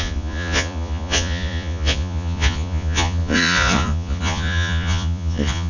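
A Doberman chewing a hamburger: a steady run of short wet clicks and smacks, with his chain collar clinking. A short vocal sound comes about halfway through.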